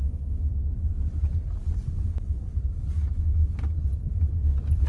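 Car engine and road noise heard from inside the cabin while the car is being driven: a steady low rumble.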